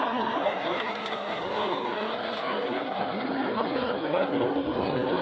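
Formation of F-5E Tiger II jets, each with twin J85 turbojets, flying in the display: a steady jet roar, with a faint whine falling in pitch in the first second or so.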